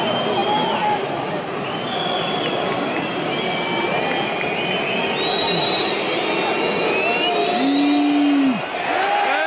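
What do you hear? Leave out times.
Football stadium crowd noise.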